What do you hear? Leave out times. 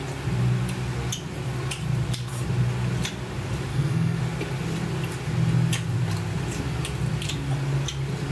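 People eating grilled chicken and rice by hand: chewing, lip smacks and many small sharp clicks, over a loud steady low hum.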